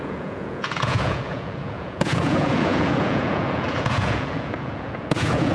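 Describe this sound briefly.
Fireworks display: aerial shells bursting in a string of sharp bangs, each trailing off in a long rolling echo.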